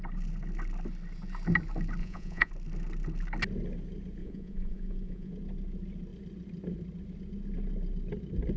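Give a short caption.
Water slapping and splashing against a small plastic tender's hull.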